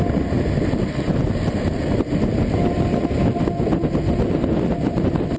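Heavy wind rumble buffeting the camera microphone as a mountain bike rolls fast downhill on pavement: a loud, steady low roar with little above it.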